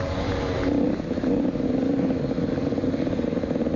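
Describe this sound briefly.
Motocross bike engine running hard at steady revs while riding a sandy track, heard from on board the bike.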